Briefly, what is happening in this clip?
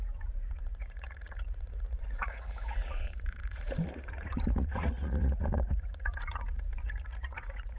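Underwater sound of a pod of pantropical spotted dolphins: scattered clicks and wavering whistles over a steady low rumble of water against the camera housing.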